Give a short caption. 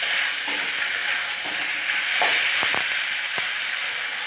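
Chicken and onions sizzling as they fry in a kadai, with a metal spatula scraping and knocking against the pan now and then.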